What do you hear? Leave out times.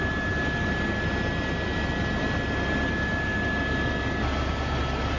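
Helicopter in flight heard from inside the cabin: a loud, steady drone of engine and rotor with a steady high whine over it.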